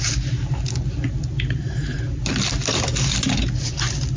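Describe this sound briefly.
Paper pages being handled and fitted together, with scattered rustles, crinkles and small taps.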